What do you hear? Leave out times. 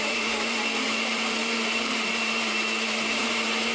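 A plantain-dough patty sizzling in hot oil in a frying pan: a steady hiss, growing slightly louder, with a steady low hum underneath.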